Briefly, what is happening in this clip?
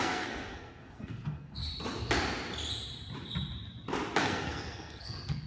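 A squash rally.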